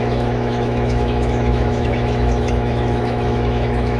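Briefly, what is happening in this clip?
A steady electrical hum, several even tones held unchanged, over a constant low wash like running water, such as a water pump running.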